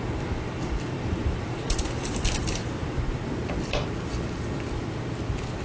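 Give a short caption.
Light, scattered clicks and crinkles as iced cookies are picked off a foil-lined baking tray and set down on a serving dish.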